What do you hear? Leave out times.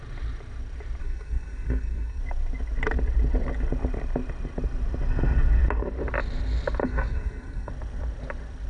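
Wind rushing over the microphone of a pole-mounted action camera during a tandem paraglider flight.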